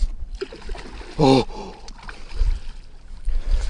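A hooked bass splashing and thrashing at the water's surface as it is played in to the bank, with a low rumble underneath.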